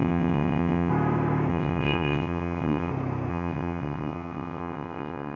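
Bajaj Pulsar F250's single-cylinder engine slowing off the throttle, its note falling steadily and quieting, then picking up again as a low pulsing beat near the end. A brief horn beep sounds a little over one and a half seconds in.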